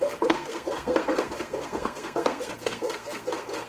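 Liquid cream mixture sloshing in a mason jar that is being shaken hard to whip it, in a rapid, even rhythm of about four strokes a second.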